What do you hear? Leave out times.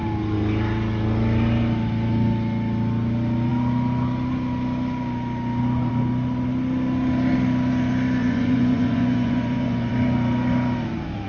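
Buran snowmobile's two-stroke engine running steadily under way.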